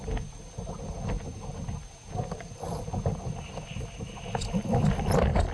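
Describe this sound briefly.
Water sloshing and slapping against a kayak's hull, with frequent small knocks on the boat and low wind rumble on the microphone.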